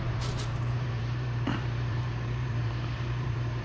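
Steady low hum of a running appliance, with a couple of faint clicks about half a second and nearly two seconds in.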